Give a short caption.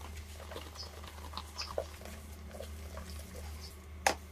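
Hands rubbing and squeezing a raw octopus with coarse salt in a plastic colander: soft wet squelches and small gritty scrapes.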